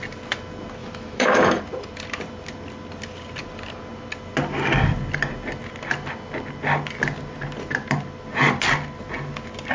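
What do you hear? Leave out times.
Plastic parts of a Transformers Sixshot toy clicking and clacking irregularly as it is transformed by hand.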